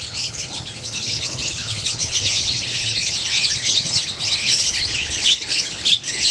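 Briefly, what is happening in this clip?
Dense, irregular chirping of small birds over a steady low hum of street traffic.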